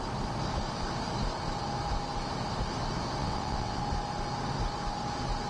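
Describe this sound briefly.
Old R22 air-conditioning condensing unit running with its side panel off: the Copeland compressor and condenser fan give a loud, steady drone with a held hum tone. The system is running under very high head pressure from a badly fouled condenser coil.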